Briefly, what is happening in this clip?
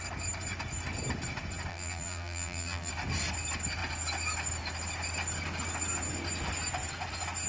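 Diesel engine of heavy earthmoving machinery running and working, a steady low drone with a thin high whine over most of it.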